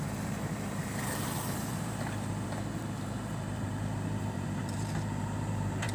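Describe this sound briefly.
JCB backhoe loader's diesel engine running steadily as the backhoe arm digs, the engine note swelling at times under the work.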